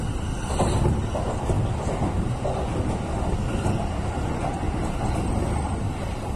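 JR East Utsunomiya Line commuter train running at speed, heard from inside the carriage: a steady low rumble of wheels on rails, briefly a little louder about half a second in.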